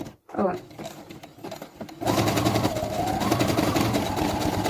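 Domestic sewing machine fitted with a button-sewing foot, running at a steady, fast rhythm for about three seconds, starting about halfway through, as it zigzags back and forth in place through the button's holes to sew the button on.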